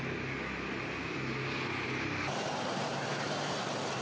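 Street ambience of road traffic: a steady noise of motor vehicles, which changes abruptly about two and a half seconds in as the recording cuts to another spot.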